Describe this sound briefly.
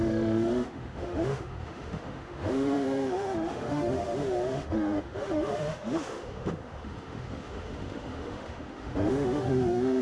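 Sawmill's 14 hp gas engine idling steadily.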